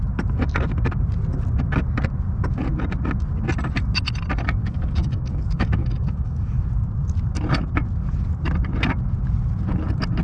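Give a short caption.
Irregular metallic clinks and taps of a wrench on black steel gas pipe fittings at a gas meter as the joints are turned and tightened, over a steady low rumble.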